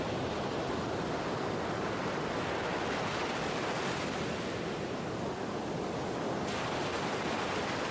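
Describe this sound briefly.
Ocean waves breaking on a beach.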